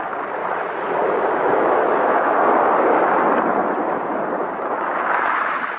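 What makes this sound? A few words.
rushing noise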